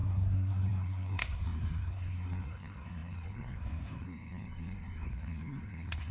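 A single sharp crack from a Kel-Tec P17 .22 LR pistol about one and a half seconds in, over a low steady hum that fades out midway. Two faint clicks near the end come as the pistol, stopped by a failure to feed, is handled.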